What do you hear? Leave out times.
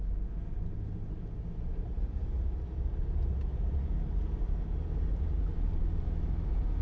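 Land Rover Defender 90's 2.2-litre four-cylinder turbodiesel under way, a steady low engine drone mixed with road and tyre noise.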